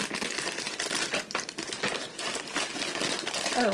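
A paper bag crinkling and rustling in irregular crackles as a hand rummages inside it and pulls an item out.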